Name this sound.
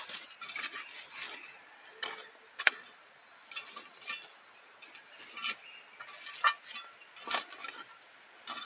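handling noise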